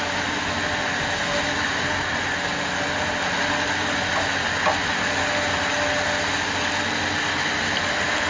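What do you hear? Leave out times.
Large Hitachi hydraulic excavator running steadily while digging a trench, its engine and hydraulics working under load.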